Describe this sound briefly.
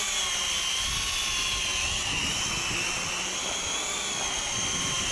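XK X300 quadcopter hovering low and close, its motors and propellers giving a steady high whine that wavers slightly in pitch as it holds position against the wind. Low wind rumble on the microphone comes and goes.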